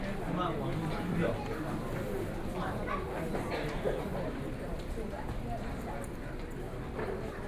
號慈濟醫院花蓮院區, Hualien City - Walking in hospital
Walking in hospital, Then walking out of the hospital, Traffic Sound
Please turn up the volume
Binaural recordings, Zoom H4n+ Soundman OKM II